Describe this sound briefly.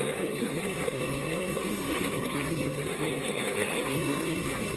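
Hexacopter's six electric motors and propellers buzzing in flight, heard from the onboard camera, the pitch shifting up and down with throttle.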